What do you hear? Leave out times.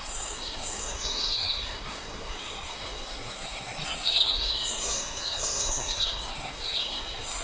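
A small songbird's rapid, chattering trill that falls in pitch. After a brief gap comes a steady rushing hiss with scattered high chirps and calls from several birds.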